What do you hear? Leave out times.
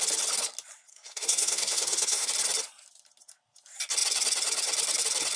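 Flat hand file scraping across a steel knife blade held in a file jig, cutting the blade's false edge. The steady rasping comes in three stretches separated by brief breaks.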